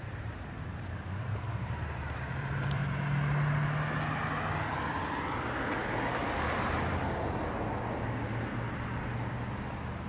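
A motor vehicle passing by: a low engine hum and rushing noise that swell to a peak mid-way and then fade.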